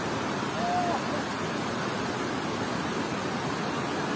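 Heavy water pouring over a dam spillway and churning in the river below: a steady, even rush. A brief clear tone sounds once about a second in.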